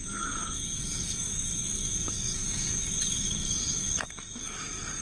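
Night insect chorus: crickets trilling steadily at several high pitches, with one sharp click about four seconds in.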